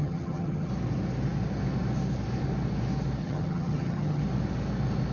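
A large farm machine's diesel engine idling steadily, with a faint steady whine above it.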